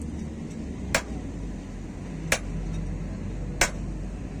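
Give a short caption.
Steel hammer striking a pin set in the top of a Hino truck's front steering knuckle, driving the king pin home.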